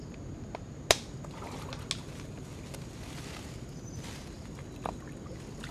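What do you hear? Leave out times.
Shallow floodwater sloshing and splashing as a person kneels and moves in it, with leaves rustling and a few sharp clicks and taps.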